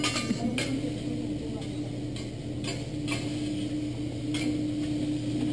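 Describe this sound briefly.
Metal spatulas clattering and scraping on a hibachi griddle as a pile of noodles is stir-fried, with a light sizzle.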